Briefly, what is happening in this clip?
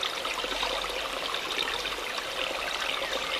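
Steady trickling and burbling of a running stream, a continuous water ambience behind the painting.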